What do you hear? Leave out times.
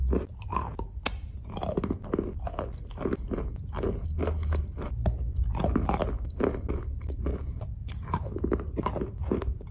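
Biting and chewing of sawn chalk bars coated in clay paste: a dense, irregular run of crisp crunches and snaps, with chewing between the bites.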